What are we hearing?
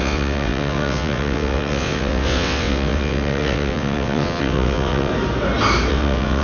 Sound effects > Human sounds and actions
A grocery store checkout area.